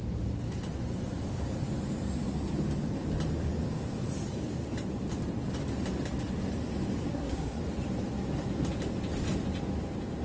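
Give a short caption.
Mercedes-Benz bus driving at steady speed, heard from the driver's seat: a continuous low engine and road rumble, with a few light clicks and rattles scattered through it.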